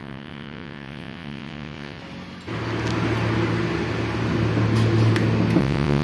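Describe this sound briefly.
Scattered metallic clinks and knocks of main bearing caps and other engine parts being handled around a Massey Ferguson tractor's engine block with its crankshaft in place.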